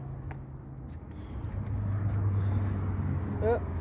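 Outdoor street ambience: a steady low rumble of vehicle traffic that grows louder about halfway through, with faint clicks and a brief vocal sound near the end.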